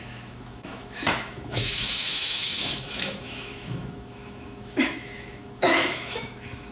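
Kitchen sink tap running for about a second, with a few short, sharp sounds around it.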